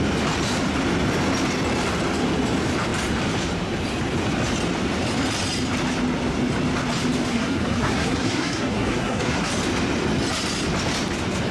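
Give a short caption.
Intermodal freight train's container and trailer wagons rolling past, a steady rumble with continual clacking of wheels over rail joints and an occasional brief wheel squeal.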